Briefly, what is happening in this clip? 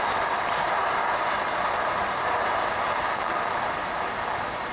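Static and hiss from a Sonatec PRI-037U portable radio, a rebadged Pearl River set, as it is tuned between AM stations at night. The hiss gradually gets quieter, and a faint, steady high-pitched whistle pulses through it.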